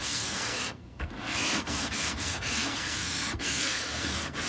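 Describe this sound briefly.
Hand sanding a chalk-painted wooden egg cutout with a sanding block.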